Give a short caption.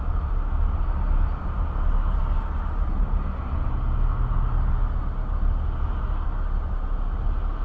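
Steady low rumble of a car driving alongside a moving freight train: the car's road noise and wind.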